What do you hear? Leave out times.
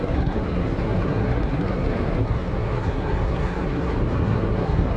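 Honda GX270 single-cylinder four-stroke engine of a SODI RT10 rental kart running, heard onboard. The sound is steady and sits mostly in the low range.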